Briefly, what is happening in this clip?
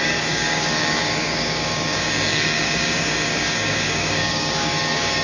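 Corded electric dog-grooming clippers running with a steady, even buzz as they clip a dog's coat.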